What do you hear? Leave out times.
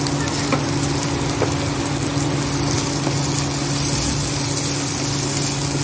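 Sliced vegetables sizzling in hot oil in a nonstick kadhai as they are stir-fried with a slotted spatula.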